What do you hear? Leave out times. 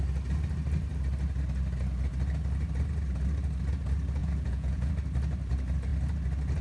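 Big-block Chevrolet 482 cubic-inch stroker V8 idling steadily.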